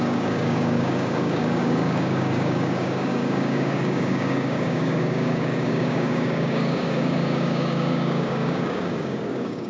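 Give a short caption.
Riding lawn mower's small engine running steadily as the mower drives across the grass.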